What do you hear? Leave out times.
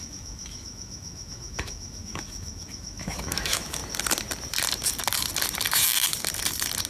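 A cricket chirping steadily in an even pulsing rhythm throughout.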